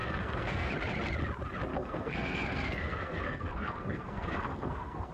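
Strong wind buffeting the microphone in a continuous rumbling rush, with a wavering whistle through the middle.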